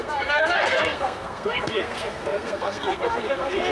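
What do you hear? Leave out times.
Footballers' voices shouting and calling to one another across an open pitch during play, coming in bursts, with a few sharp knocks scattered among them.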